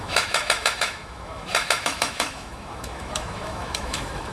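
Airsoft rifle firing two quick strings of shots, about six and then five, at roughly six or seven shots a second, with a few fainter shots after.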